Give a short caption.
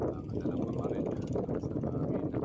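Indistinct voices mixed with a steady low rumbling noise.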